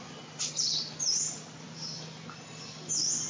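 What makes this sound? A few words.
animal call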